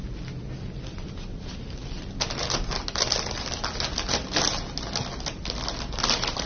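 Small plastic zip-lock bags of diamond painting drills crinkling as they are handled and gathered up, starting about two seconds in and going on irregularly.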